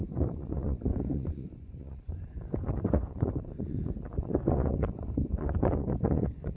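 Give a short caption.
Wind buffeting the microphone.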